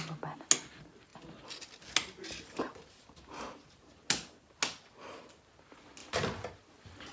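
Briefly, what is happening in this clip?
Six or so sharp clicks and knocks at irregular intervals, like small hard objects being handled or set down.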